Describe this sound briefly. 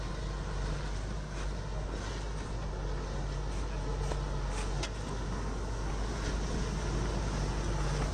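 Kubota tractor's diesel engine running steadily under load while pulling a disc harrow, the discs churning through soil and chopped banana stalks.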